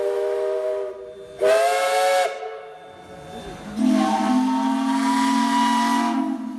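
Steam locomotive chime whistle blowing three blasts: a roughly two-second blast, a short higher-pitched one, then a longer, lower-pitched blast.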